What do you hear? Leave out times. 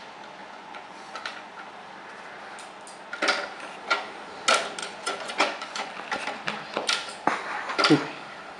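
Irregular plastic clicks and knocks from a desktop CD-ROM drive and its sliding tray as a kitten paws at it, mixed with the drive's tray mechanism clicking as the tray moves.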